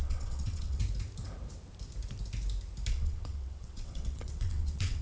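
Typing on a computer keyboard: a run of light, irregular key clicks.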